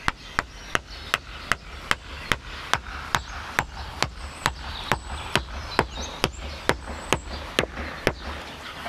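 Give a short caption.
Hammer driving a wooden stake into the ground.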